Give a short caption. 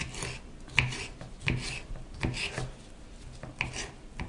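Kitchen knife cutting through tomatoes and knocking on a wooden cutting board.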